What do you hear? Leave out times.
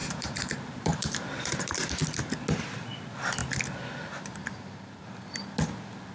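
Typing on a computer keyboard: irregular key clicks in short runs.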